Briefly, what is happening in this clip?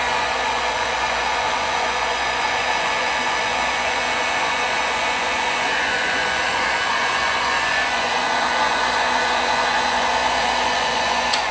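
Electric heat gun running.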